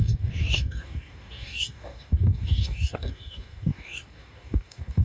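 Irregular low rumbling and thumps of wind buffeting the microphone, with short rising bird chirps repeating about once a second above it.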